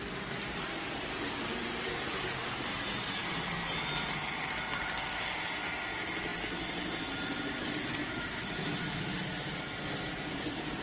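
N scale model train, an EMD SD40-2 locomotive pulling freight cars, running past on its track: a steady rolling and motor hum, with two sharp clicks about two and a half and three and a half seconds in.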